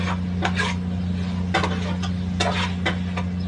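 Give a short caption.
Kitchen utensils knocking and scraping against pots and dishes, many short irregular clicks spread throughout, over a steady low machine hum.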